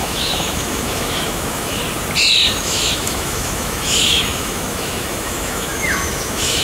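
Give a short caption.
Starlings, adults and juveniles in a flock, giving scattered short, faint calls and chirps.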